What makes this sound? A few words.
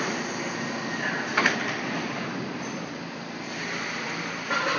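subway train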